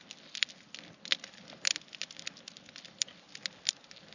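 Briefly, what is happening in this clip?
Wood campfire crackling.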